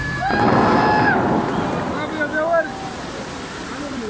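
Rush of water from the Dubai Fountain's tall jets crashing back down as spray, swelling loud about half a second in and fading away over the next two seconds.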